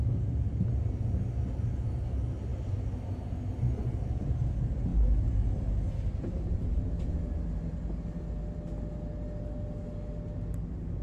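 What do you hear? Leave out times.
Steady low rumble of VIA Rail's Canadian passenger train running, heard from inside a railcar.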